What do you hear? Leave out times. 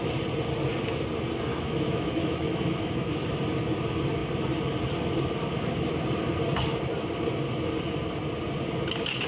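Steady, loud background roar of a busy hawker-stall kitchen.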